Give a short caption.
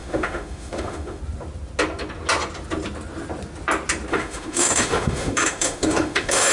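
Hand socket ratchet clicking in spells of rapid clicks with short pauses, as 10 mm nuts are run down on a bracket bolted to the engine's sheet-metal fan shroud, with clinks of metal parts being handled in between.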